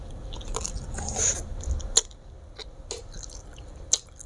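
Close-miked eating of fried fish and rice by hand: wet chewing and lip smacks, with a few sharp clicks, the loudest about two seconds in and another about four seconds in.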